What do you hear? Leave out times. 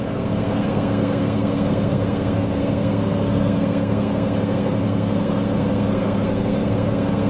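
Scania R114 380 truck's 11-litre straight-six diesel running, heard from inside the cab.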